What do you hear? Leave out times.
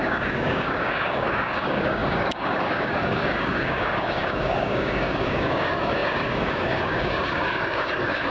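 Jet engine noise from a delta-wing fighter jet flying a display.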